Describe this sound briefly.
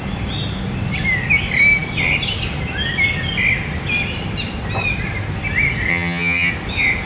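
Songbirds singing in short, varied phrases, several times over, with a steady low background rumble underneath.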